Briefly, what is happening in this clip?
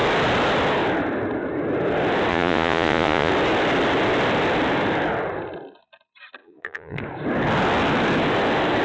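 Loud, rough rush of wind and electric motor noise on a keychain camera's microphone taped to a Radian motor glider in flight, overloaded and distorted.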